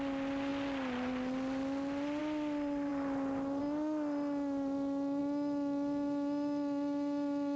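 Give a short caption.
QAV400 quadcopter's brushless motors and 8x4.5 propellers humming steadily as it flies, one steady tone with overtones whose pitch dips and rises slightly with throttle changes.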